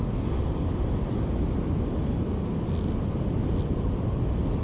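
Steady rushing noise of breaking surf and wind buffeting the microphone, with a couple of faint high clicks about three seconds in.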